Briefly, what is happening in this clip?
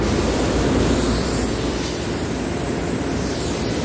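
Compressed-air spray guns hissing steadily as they spray dark paint onto furniture, with a steady low hum underneath. The hiss drops out briefly a few times.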